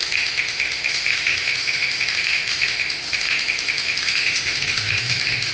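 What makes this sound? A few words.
clicker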